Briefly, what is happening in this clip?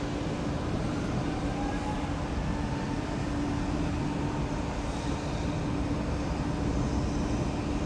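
Airbus A350-900's Rolls-Royce Trent XWB turbofans running at high power on the takeoff roll: a steady jet rumble and roar, with a whine that climbs slowly in pitch as the engines spool up.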